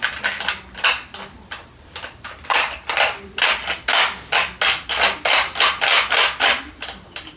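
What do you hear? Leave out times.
Plastic clicking and rattling from a Bop It Extreme toy being worked by hand, its controls and spinner clicked over and over.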